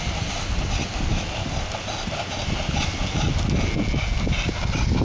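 Hoofbeats of a ridden horse on grass in a quick, short-stepping gait: a rapid run of soft thuds over a steady hiss, growing louder, then dropping off sharply near the end.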